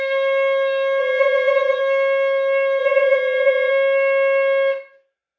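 A shofar blown in one long, steady note that breaks off about five seconds in.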